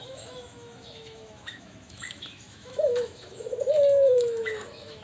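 Barbary dove (puter) cooing: a faint coo trails off in the first second, then about three seconds in comes a short note followed by a longer one that rises briefly and slowly falls away.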